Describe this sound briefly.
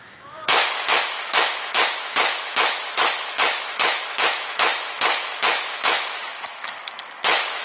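Caracal F 9mm pistol firing: a single shot.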